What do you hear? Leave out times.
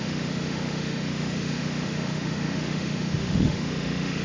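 Steady low mechanical hum, like an idling engine.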